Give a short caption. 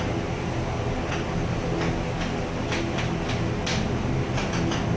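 Chalk writing on a chalkboard: a string of short, sharp taps and clicks at irregular intervals as letters and numbers are written.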